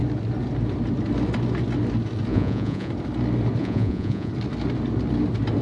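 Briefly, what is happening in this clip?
Powered sugarcane crusher running steadily, its drive and rollers giving a continuous mechanical hum with a rushing hiss as cane is crushed for juice.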